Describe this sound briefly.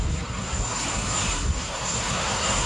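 Marine One helicopter running on the ground with engines and rotors turning, a loud steady noise that waits for the President to board.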